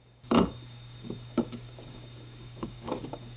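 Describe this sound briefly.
Screwdriver driving small screws into the metal flange of a boat fuel-tank sending unit: irregular small clicks and scrapes of metal.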